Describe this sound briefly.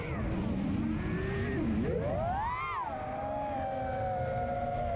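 FPV freestyle quadcopter's brushless motors whining with throttle over a steady rush of wind.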